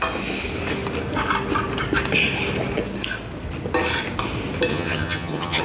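Metal spoons and forks scraping and clinking against ceramic plates as several people eat, with a few sharper clinks in the second half.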